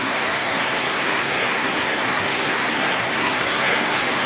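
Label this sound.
rain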